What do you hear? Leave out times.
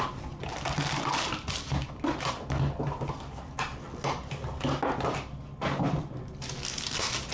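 A box of hockey cards being opened by hand: cardboard and pack wrappers rustling and tearing.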